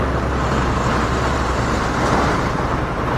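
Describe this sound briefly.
Street traffic at a city intersection: car engines running and cars driving across.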